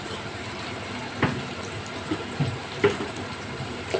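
Steady sizzle of sliced onions frying in plenty of hot oil in a pressure cooker, with three light knocks about a second and a half apart.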